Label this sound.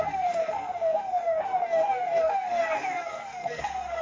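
siren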